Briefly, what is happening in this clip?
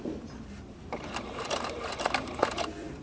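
Sewing machine stitching slowly in short spurts for silk ribbon embroidery.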